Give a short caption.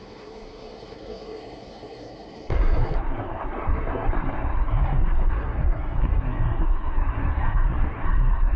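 Airbus A380's four jet engines running loud.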